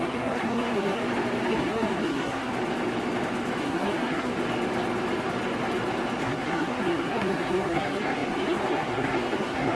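1978 GE Dual Wave microwave oven running: a steady electrical hum with a whirring noise underneath, unchanging throughout.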